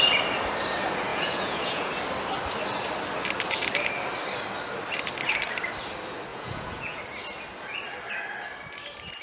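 Wild birds calling. A short, rapid trill with a high ringing note comes three times, among scattered softer chirps, over a steady outdoor hiss that fades out at the very end.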